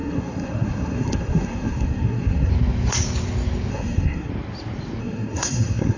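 Two golf tee shots: a club head striking the ball off the tee twice, each a single sharp strike, about two and a half seconds apart, over a low outdoor hum of wind and crowd.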